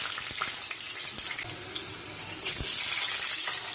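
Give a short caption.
Potato wedges sizzling as they fry in hot oil in a stainless-steel kadai.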